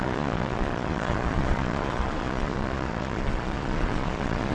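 Steady wind rush on the kayak-mounted camera's microphone over sea water moving past the kayak in a running tide.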